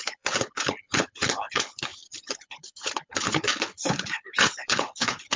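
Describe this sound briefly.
A deck of oracle cards being shuffled by hand.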